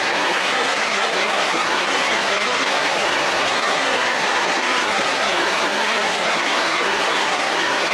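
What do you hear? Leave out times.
Steady, even rushing of a creek flowing through the gorge below.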